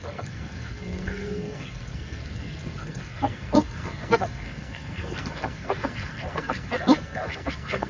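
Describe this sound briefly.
Waterfowl calling in a farmyard.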